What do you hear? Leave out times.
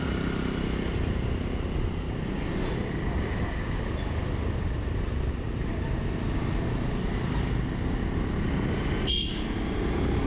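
Bajaj Pulsar NS200's single-cylinder engine under way, its pitch rising and falling several times as the rider works the throttle and gears, with steady wind rush on the microphone.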